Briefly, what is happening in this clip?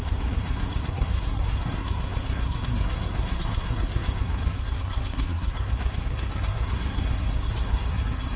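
Jabiru 3300 six-cylinder air-cooled aircraft engine of a Conquest 180 idling steadily at low propeller speed, heard from outside the aircraft under the wing.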